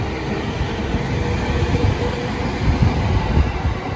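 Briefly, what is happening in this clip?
JR Musashino Line electric commuter train pulling away from the station. Its traction motors whine and rise in pitch as it accelerates, over a steady rumble of wheels on the rails.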